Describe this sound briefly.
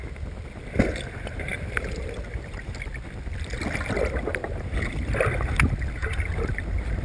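Underwater river sound heard through a submerged camera: a steady low rumble of moving water, with scattered small clicks, knocks and bubbling.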